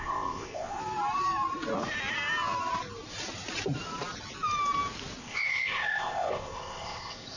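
Domestic cats meowing repeatedly: a series of drawn-out meows, some overlapping, one falling in pitch near the end. A short thump comes about three and a half seconds in.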